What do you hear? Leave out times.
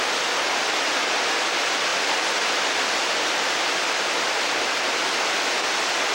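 Mountain stream rushing steadily, an even, unbroken sound of running water.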